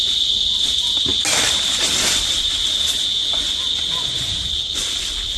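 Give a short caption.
A steady, high insect drone. Sharp, irregular knocks sound over it.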